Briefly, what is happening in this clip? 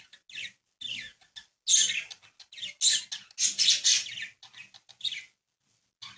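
Sheet of origami paper rustling and crinkling in short, irregular bursts as it is folded and creased by hand.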